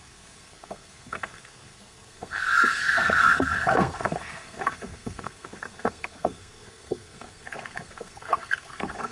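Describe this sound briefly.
Spinning reel on a bent jigging rod working under the load of a hooked amberjack.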